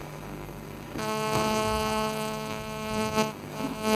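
Electrical buzz on the microphone line: after a second of near silence, a steady buzz with many overtones starts suddenly, holds, and cuts off shortly before the end.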